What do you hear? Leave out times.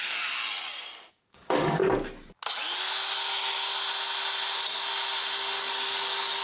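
Angle grinder with a cut-off wheel cutting a metal pipe elbow to length.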